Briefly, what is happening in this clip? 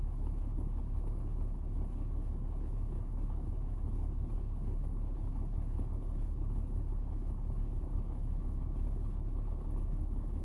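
Caterpillar C9 inline-six diesel of a Neoplan AN459 articulated transit bus, heard from inside the bus cabin while under way.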